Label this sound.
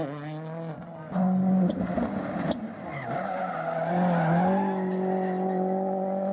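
rally car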